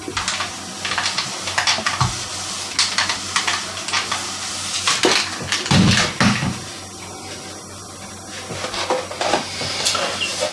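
Desk handling noises: paper rustling and light taps while a clothes iron is worked over a card under a protective sheet, then a couple of dull thumps about halfway through as the iron is moved off and set down. After that come soft crinkles as the plastic blister card is picked up and handled.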